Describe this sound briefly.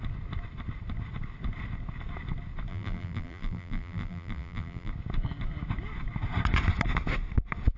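Thoroughbred filly galloping on a dirt track.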